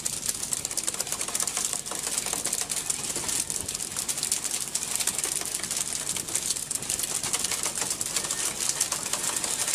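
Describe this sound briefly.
Fishing boat's engine running steadily under a constant hiss of wind and rushing sea water.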